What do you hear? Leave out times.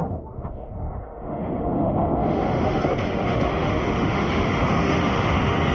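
Seawater rushing and sloshing around a GoPro camera in the surf, dull and muffled, rising and falling in uneven surges.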